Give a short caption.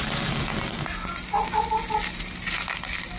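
Small whole fish frying in oil on a flat iron pan: a steady sizzle with frequent sharp pops and crackles of spitting oil.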